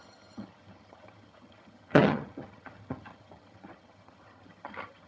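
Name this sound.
trapdoor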